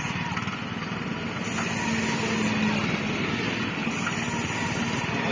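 Small engine of a cold paint road marking machine running steadily at a constant speed while the machine sprays a line.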